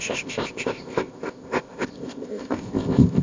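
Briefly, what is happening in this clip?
A dog with porcupine quills in its muzzle panting in quick, short breaths.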